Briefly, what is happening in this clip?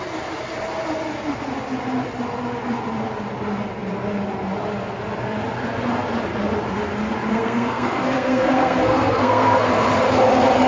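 Prewar American Flyer O gauge tinplate train running: the locomotive's electric motor and gears humming and the wheels rumbling on the track.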